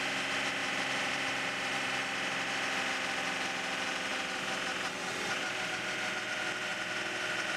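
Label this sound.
race car engine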